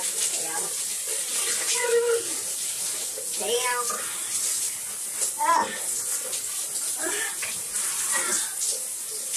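Shower running, a steady hiss of falling water. Short wordless vocal exclamations come and go over it, a few sliding up in pitch.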